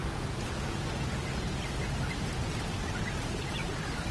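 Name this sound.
quail chick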